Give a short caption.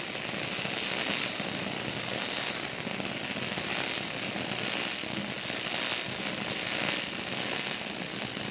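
Stick-welding arc of a 6011 electrode running on 60 Hz AC from a Miller Dynasty.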